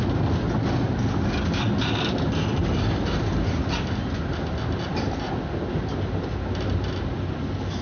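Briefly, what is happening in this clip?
Konstal 105Na tram under way, heard from inside: a steady low rumble of wheels and running gear on the rails, with scattered clicks and rattles.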